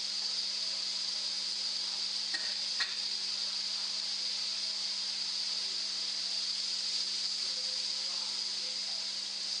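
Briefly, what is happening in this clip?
Mushrooms and leeks sizzling steadily in a frying pan, with a few knocks and a short run of quick taps from a wooden spatula stirring them.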